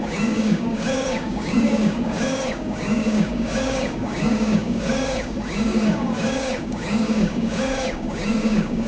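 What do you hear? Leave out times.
A 3360 UV flatbed printer printing on acrylic: the print-head carriage shuttles back and forth in a steady, regular, repeating rhythm.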